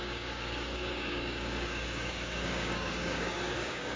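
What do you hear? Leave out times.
Hitachi Zaxis hydraulic excavator's diesel engine running steadily under work as the machine digs and swings mud to fill a ditch.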